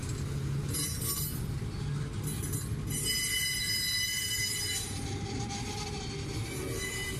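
Freight train of open steel wagons rolling past with a steady low rumble. The wheels squeal in high, steady tones from about three to five seconds in, with a shorter squeal around a second in.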